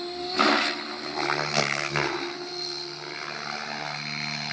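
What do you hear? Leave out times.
Align T-Rex 700E Pro DFC electric RC helicopter in flight: its rotor blades chop and its brushless motor and gears whine. The pitch and loudness rise and fall as it manoeuvres and passes by.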